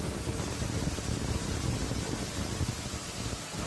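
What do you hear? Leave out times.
Soybean-processing machinery running with a loud, steady rushing noise that has no clear pitch, as soybeans are poured into it.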